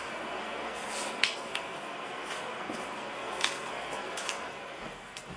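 Sheets of paper prints being handled and shuffled on a desk, with a few sharp clicks and taps over a steady background hiss; the hiss drops away near the end.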